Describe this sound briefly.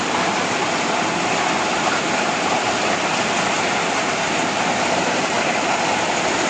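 Steady rush of water and running equipment in a recirculating aquaculture fish-tank system.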